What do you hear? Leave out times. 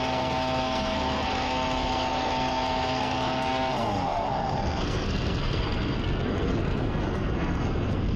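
Small engine of a powered hang glider harness running steadily.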